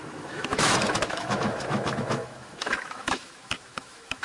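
Road vehicle collision: a loud crash about a second in, a rushing noise that fades over the next second and a half, then several separate sharp clicks and knocks.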